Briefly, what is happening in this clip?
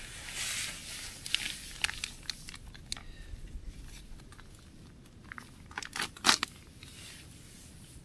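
Food packaging crinkling and being torn open by hand, with scattered light clicks and small knocks from handling.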